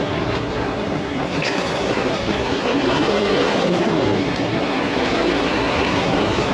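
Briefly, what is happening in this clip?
Surf breaking and washing against the rocks of a jetty, a steady churning rush, with wind buffeting the microphone and a few brief clicks.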